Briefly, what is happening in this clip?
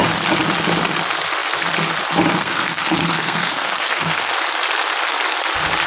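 Stir-fried noodles and vegetables sizzling in a frying pan, a steady hiss, with a few sharp knocks of a wooden spatula against the pan as they are stirred.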